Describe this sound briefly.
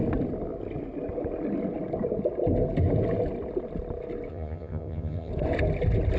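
Muffled sloshing and gurgling of seawater around a submerged GoPro camera, with a steady hum underneath and scattered knocks.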